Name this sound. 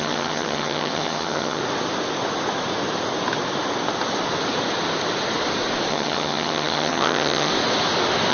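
waterfall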